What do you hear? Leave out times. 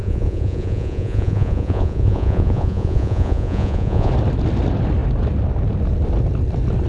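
Steady wind buffeting on the microphone of a camera riding on a moving bicycle, a loud, constant rumble.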